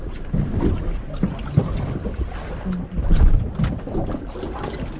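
Wind buffeting the microphone over the low rumble and lapping of water against a fishing boat, with a few dull knocks on the boat, the loudest about three and a half seconds in.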